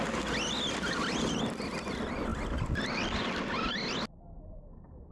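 Brushless motor of a 1/10-scale Team Associated Rival MT10 RC monster truck (Hobbywing 10BL120 G2 ESC, 3150kv motor) on a full-throttle speed run, whining up and down in pitch several times over the rush of tyres spinning on loose gravel. The sound cuts off suddenly about three and a half seconds in, leaving faint ticking of stones.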